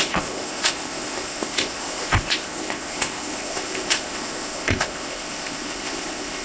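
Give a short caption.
A steady, high-pitched chorus of insects, with sharp irregular knocks, like chopping or striking wood.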